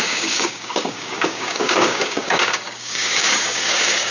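Bubble wrap and cardboard packing being handled: about six sharp crackles and knocks in the first two and a half seconds, then steady rustling and crinkling.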